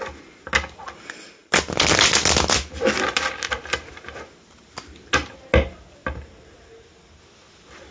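A deck of oracle cards being shuffled by hand: a dense flurry of card flicks about one and a half seconds in lasting about a second, then a few single card snaps and taps.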